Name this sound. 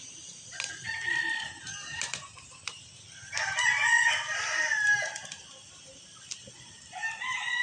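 rooster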